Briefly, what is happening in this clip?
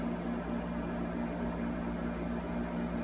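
Steady low hum with a faint hiss: room tone. No distinct sword or footstep sound stands out above it.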